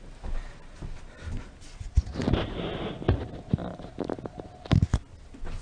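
Handling noise from the camera being picked up and repositioned: scattered knocks and rustling, with a rustle about two and a half seconds in and one sharp knock about five seconds in.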